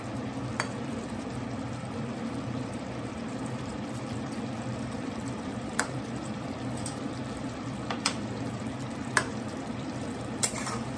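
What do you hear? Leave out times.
Potato slices and drumstick pieces frying in masala in a kadai, sizzling steadily while a metal spatula stirs them, with irregular sharp clinks and scrapes of the spatula against the pan.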